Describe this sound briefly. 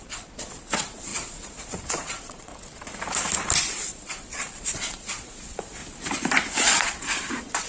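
Book pages rustling and crinkling as a Persian kitten bites and paws at them and a hand turns them.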